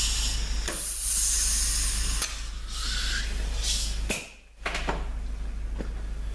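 Compressed air hissing from an air nozzle for about three seconds, then a softer hiss with a few sharp clicks. The hiss drops out briefly about four seconds in. This is shop air of the kind used to air-check an automatic transmission's clutch passages.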